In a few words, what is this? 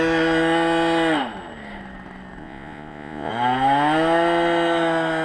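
model airplane engine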